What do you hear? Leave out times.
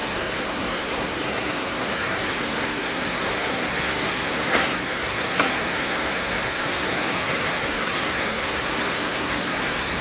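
Wool scouring machine running: a steady rushing noise like pouring water, with a few short sharp knocks along the way.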